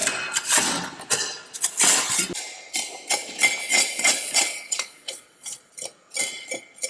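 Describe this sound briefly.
Small metal archaeological trowel scraping and clinking against packed soil and stones in a rapid run of short, irregular strokes.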